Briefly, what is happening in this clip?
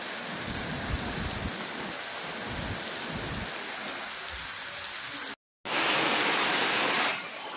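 Heavy rain pouring onto wet paving and puddles, a steady hiss.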